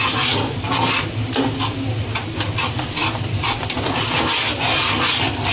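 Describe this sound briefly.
Flat steel spatula scraping and stirring a thick semolina-and-milk mixture in a non-stick pan, in repeated irregular strokes as the semolina cooks down over low heat.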